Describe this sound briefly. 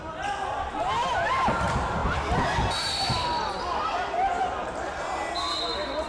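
Spectators talking and shouting in a gymnasium while a basketball bounces on the hardwood court, all echoing in the large hall.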